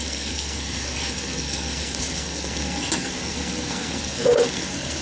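Katla fish paturi in banana leaves frying in its own released oil on a pan over a clay wood-fire stove on high heat: steady sizzling and fire noise over a low rumble, with a few faint clicks and one brief loud sound about four seconds in.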